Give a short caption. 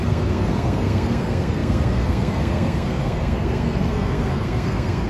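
Steady low engine rumble of heavy vehicles in city traffic.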